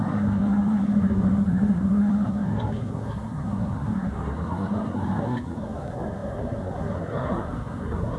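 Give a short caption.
Lifted pickup truck's engine running under load as it drives through a mud pit, revving up and down.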